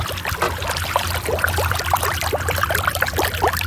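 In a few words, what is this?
water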